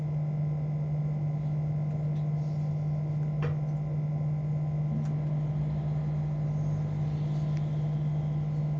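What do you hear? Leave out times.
Battery-electric city bus standing at a stop, its onboard electrical equipment giving a steady hum with several fixed higher whining tones.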